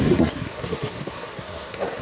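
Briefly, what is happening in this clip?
Steady ventilation hum inside a railway coach, with scattered knocks and footsteps on the coach floor as someone walks the aisle.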